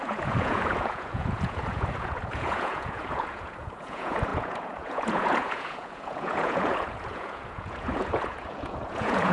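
Sea surf washing onto the beach, the rush of each wave swelling and fading every couple of seconds, loudest near the end, with wind rumbling on the microphone.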